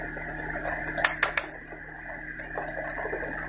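Metal pot lid clinking twice against a small saucepan as it is lifted to check simmering rice, over the steady hum of a vehicle exhaust fan.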